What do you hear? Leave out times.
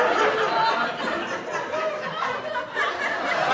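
A group of people laughing together, with giggles and chuckles overlapping.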